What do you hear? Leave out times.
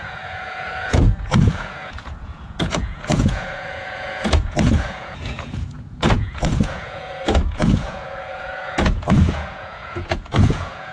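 Hammer driving nails into wooden framing.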